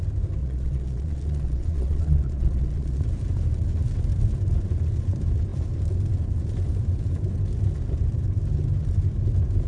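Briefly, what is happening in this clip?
Car driving on wet streets, heard from inside the cabin: a steady low rumble of the engine and tyres.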